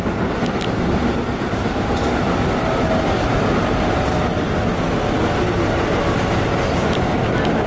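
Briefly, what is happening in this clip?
Interior running sound of a Keikyu 1500 series electric train: a steady rumble of wheels on rail with a few sharp clicks from the rail joints, and faint whining tones from the Toyo GTO-VVVF inverter traction motors coming and going.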